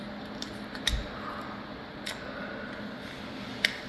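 Three faint, sharp clicks, about a second apart and more, as a small screwdriver works tiny screws into a wireless mouse's circuit board and plastic shell.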